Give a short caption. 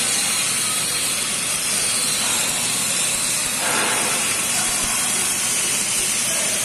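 Stick-welding arc burning on a stainless steel electrode (316/309) while laying a fill pass: a steady crackling hiss, broken by a few louder pops from spatter.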